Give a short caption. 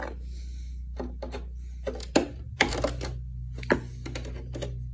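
Screwdriver and pliers prying small finish nails out from under a thin aluminum drip-edge strip on a wooden speaker baffle: irregular metal clicks, taps and scrapes.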